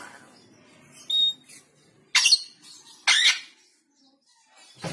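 African grey parrot calling: a short high whistle about one and a half seconds in, then two loud, brief squawks about a second apart, and a softer call near the end.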